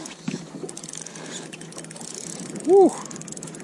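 Spinning reel being cranked, its gears turning with a ratcheting sound, as a small hooked smallmouth bass is reeled in. A short, loud shout of "Woo!" about three seconds in.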